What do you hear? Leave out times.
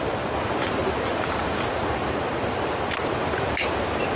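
Scattered sharp clicks and ticks over a steady hiss.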